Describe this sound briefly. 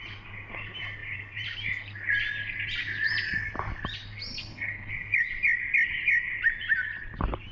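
Many small birds chirping and trilling together in a dense, overlapping chorus.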